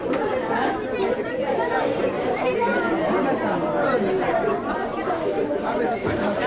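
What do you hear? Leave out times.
Many people talking at once: a steady hubbub of overlapping voices with no single speaker standing out.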